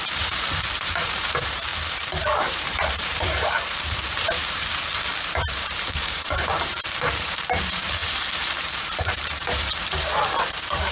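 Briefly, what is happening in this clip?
Sliced red onions sizzling in oil in a nonstick frying pan, with a steady hiss and frequent clicks and scrapes as a spatula stirs and turns them against the pan.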